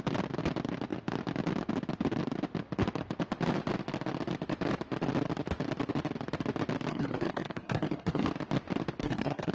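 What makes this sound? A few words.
fireworks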